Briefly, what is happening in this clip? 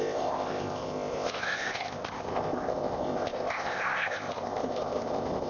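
Skateboard wheels rolling over paving stones and asphalt, a steady gritty rolling noise, with a few sharp clacks of the board striking the ground.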